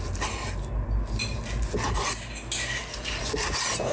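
Kitchen knife slicing through steamed tofu-skin rolls on a wooden cutting board: a series of short, separate cutting strokes as the blade goes through the layered skin and filling.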